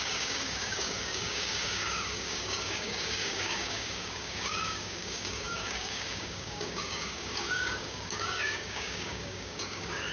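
A spoon stirring and scraping chicken and masala around an aluminium pot, with the food sizzling as it fries on the gas flame.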